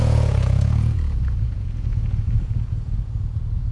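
2011 BMW R1200GS boxer twin passing close by under way, loudest in the first second with its pitch falling as it goes past, then settling to a quieter, lower rumble as it pulls away.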